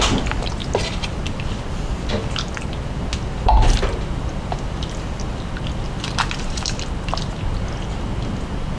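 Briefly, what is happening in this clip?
A ladle knocking and clinking against a stainless steel pot and bowls as soup is ladled out, with broth splashing and dripping back. The knocks are scattered and irregular.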